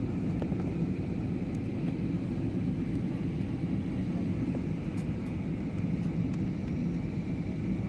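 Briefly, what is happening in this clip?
Steady cabin noise of a passenger jet in flight: engine and airflow noise heard from inside the cabin, even and unchanging.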